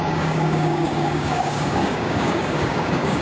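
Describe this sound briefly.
Alstom Citadis tram running slowly through a track curve, its wheel noise carrying several high steady tones of wheel squeal and motor whine.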